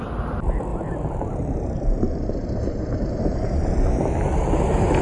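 Tata Altroz hatchback driving, a steady rumble of engine and road noise that grows gradually louder.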